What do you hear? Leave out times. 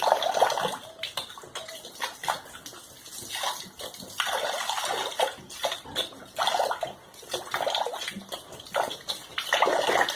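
Running water splashing and spattering unevenly as piglets drink from the stream.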